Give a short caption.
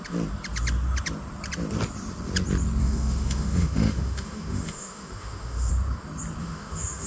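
Hummingbirds around a feeder.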